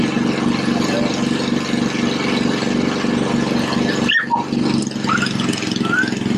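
Small gasoline push lawn mower engine running steadily. About four seconds in, a toddler gives a few short high squeals over it.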